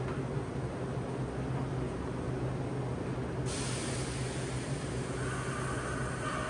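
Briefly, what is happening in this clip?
MBTA Orange Line subway train at the platform with a steady low hum.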